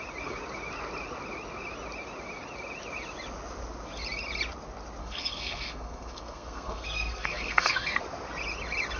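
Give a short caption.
Water washing against a concrete seawall.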